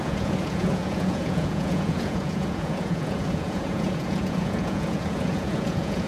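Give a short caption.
Mario oblique-disc soil remover for endive roots, mounted on a hopper, running steadily. There is a constant low hum under a dense, even rattle from the rollers and discs.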